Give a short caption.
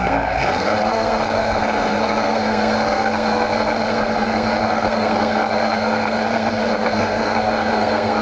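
Homemade quadcopter's electric motors and propellers, heard from the GoPro mounted on it, humming steadily in flight.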